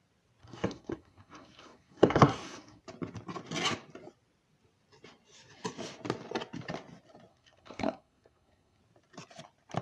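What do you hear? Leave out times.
A cardboard box and a paper parts leaflet being handled and opened: irregular scrapes, rustles and light knocks of card on a wooden table.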